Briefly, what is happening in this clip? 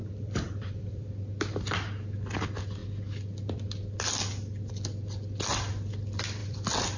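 Hands squeezing, pressing and peeling slime, making irregular sharp sticky pops and crackles, over a steady low hum.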